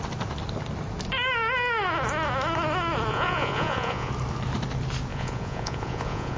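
One-day-old Dachshund–Jack Russell cross puppy crying: a high, wavering, mewing squeal that starts about a second in, lasts about three seconds, and is loudest at first before trailing off.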